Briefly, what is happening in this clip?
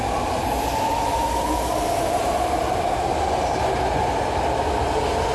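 BART legacy-fleet train (1972 Rohr A car) pulling out of a station, heard from inside the car.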